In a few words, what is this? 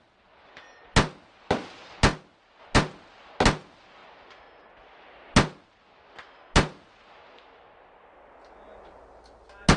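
rifle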